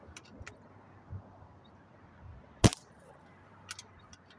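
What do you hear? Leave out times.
Benjamin Marauder PCP air pistol firing .22 pellets.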